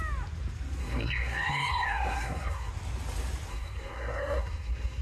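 Newborn puppies crying in thin, mewing squeals, three separate cries each rising and then falling in pitch, the middle one the longest and loudest.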